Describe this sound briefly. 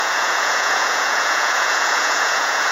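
Steady, even hiss with no distinct events: background noise of the recording itself.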